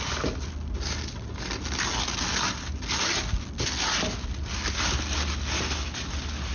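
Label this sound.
plastic bag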